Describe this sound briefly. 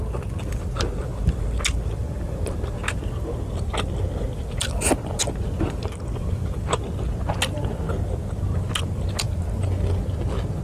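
Close-miked eating by hand: chewing with many irregular wet mouth clicks and smacks as fried fish and rice are picked apart and eaten, over a steady low hum.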